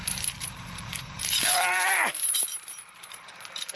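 Heavy steel tow chain clinking and rattling as its links are gathered up and hoisted, with a brief pitched call that falls in pitch about halfway through.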